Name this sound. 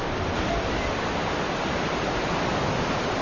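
ocean waves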